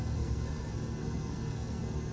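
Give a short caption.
Steady low rumble of a truck driving along a road, heard from inside the cab: engine and road noise running evenly throughout.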